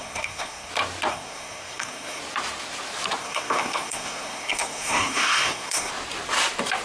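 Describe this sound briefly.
Irregular light clicks and knocks of metal engine parts being handled and set in place on an open cylinder head.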